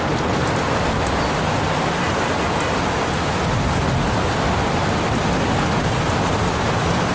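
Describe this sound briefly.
Steady heavy rain with thunder.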